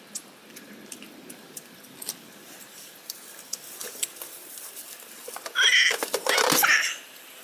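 Rummaging in a cooler box: faint small clicks and ticks at first, then a burst of knocks and rattling as something is taken out, loudest a little after six seconds in, followed by a second shorter clatter near the end.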